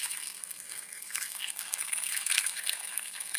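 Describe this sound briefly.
Ice-cold water poured from a jug into a glass bowl of sliced cucumber and onion, gushing and splashing steadily.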